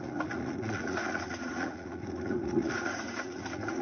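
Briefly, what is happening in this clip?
Suzuki Swift Sport ZC33S's 1.4-litre turbocharged four-cylinder heard from inside the cabin at full effort, revs rising and falling with gear changes and throttle, over constant tyre and gravel noise from the loose dirt surface.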